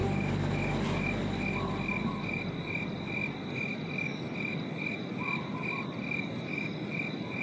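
Night chorus of insects and frogs: a steady high trill with a short chirp repeating about three times a second, over a soft hiss.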